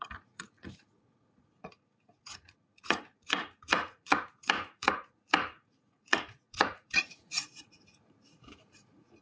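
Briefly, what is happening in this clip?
Kitchen knife cutting garlic cloves on a wooden cutting board: scattered knocks.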